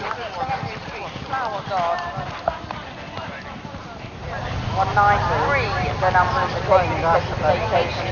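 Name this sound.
horse hooves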